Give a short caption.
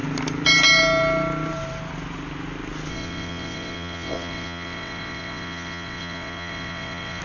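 Busy roadside food stall.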